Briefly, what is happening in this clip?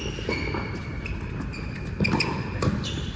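Tennis balls being hit by rackets and bouncing on a hard court, a string of sharp irregular pops.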